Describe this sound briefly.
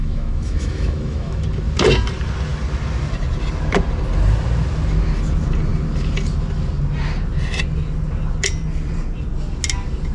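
Metal clicks and clinks of brake shoes and return springs being worked by hand onto a 1963 VW Beetle's front drum brake backing plate.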